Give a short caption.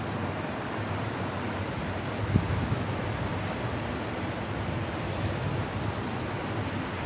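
Steady rush of water from a small cascade pouring into a muddy stream.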